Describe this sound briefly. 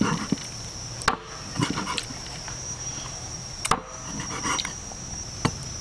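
A cleaver chopping snake meat on a round wooden chopping block.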